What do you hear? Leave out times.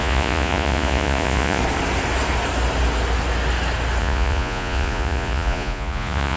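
Steady rush of toll-road traffic: tyre and engine noise from a passing tour bus, box truck and cars.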